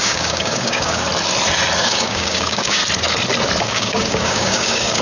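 Thick chicken curry bubbling and spluttering in a steel pot as a spatula stirs it: a steady wet crackling hiss with many small pops. Most of the water has cooked off and the masala is cooking down.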